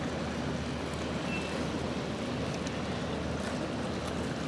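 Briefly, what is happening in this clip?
A motorboat's engine running at a steady speed as the boat cruises across the lake, with water rushing along the hull.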